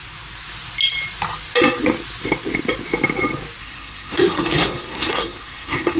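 Frying onions and chickpeas stirred in a wok: several irregular bouts of the utensil scraping and clattering against the pan over a faint steady sizzle.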